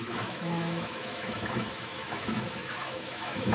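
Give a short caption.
Kitchen faucet running steadily into a metal pot, with splashing as hands rub and rinse garlic scapes under the stream.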